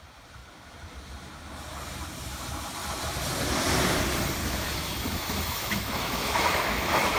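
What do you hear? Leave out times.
EH500 electric locomotive hauling a freight train through a station at speed.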